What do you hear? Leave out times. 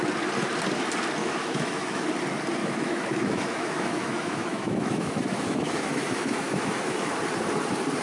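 Ride-on miniature live-steam locomotive running along its track: a steady rapid chuffing from the exhaust mixed with the clatter and rattle of the train on the rails.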